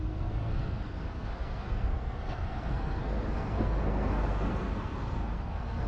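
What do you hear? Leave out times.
Steady low rumble of engines and traffic noise, with a faint hum over it and no sudden events.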